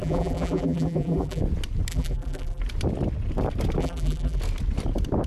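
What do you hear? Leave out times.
Mountain bike rolling fast down a dirt singletrack: tyres rumbling over dirt and roots, with frequent rattles and knocks from the bike, and wind buffeting the camera's microphone.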